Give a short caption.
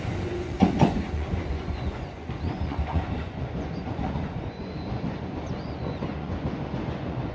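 Seibu 4000 series electric train pulling away.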